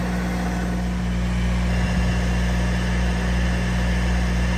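Mercedes GLA's 2.1-litre four-cylinder diesel running steadily at a raised idle during a scan-tool-forced DPF regeneration, which burns the soot out of the particulate filter. It is heard at the tailpipe and grows slightly louder about two seconds in.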